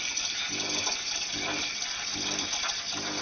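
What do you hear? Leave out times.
Espresso machine steam wand hissing steadily in a jug of milk, its tip held just under the surface to draw air in and froth the milk for a cappuccino.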